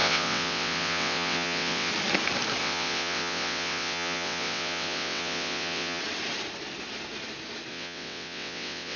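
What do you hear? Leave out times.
Model railway train running on its track, heard from a camera riding on it: a steady rushing hiss of wheels on rail with frequent clicks over rail joints and points.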